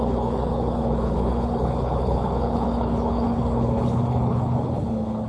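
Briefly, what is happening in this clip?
Excavator diesel engine running steadily.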